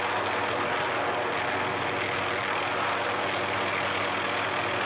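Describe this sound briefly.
Helicopter hovering overhead, its rotor and engine making a loud, steady drone with a low hum.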